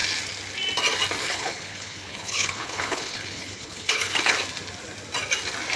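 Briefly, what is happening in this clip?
Whole red chillies and garlic cloves frying in oil in a pan with a faint sizzle, stirred by a metal spatula that gives scattered scrapes and clicks against the pan.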